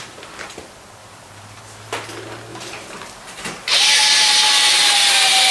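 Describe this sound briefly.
Cordless drill/driver sinking one of the kit's sharp screws into a carbon fiber front splitter where there is no factory hole. Light handling clicks come first.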